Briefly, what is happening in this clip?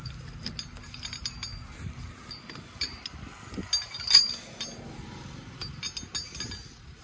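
A heavy iron chain clinking and rattling as it is worked loose by hand from a tractor hitch.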